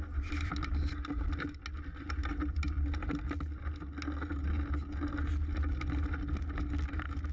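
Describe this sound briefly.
Wind rumbling on the microphone of a handlebar-mounted GoPro Hero 3 while a mountain bike rides fast down a rough dirt trail, with the bike rattling and knocking over the ground.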